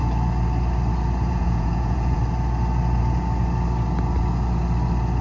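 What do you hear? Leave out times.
Heavy diesel construction machinery running steadily.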